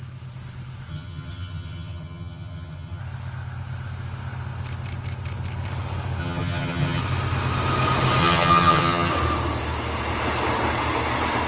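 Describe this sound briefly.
Mid-century GE diesel-electric locomotive running as it approaches and passes at the head of a passenger train.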